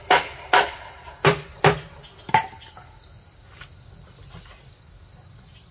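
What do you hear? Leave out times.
Hard blows of a tool striking bamboo, in two runs of about ten strikes each.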